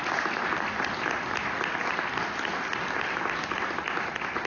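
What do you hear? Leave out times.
Audience applauding steadily, a dense patter of many hands with individual sharp claps standing out.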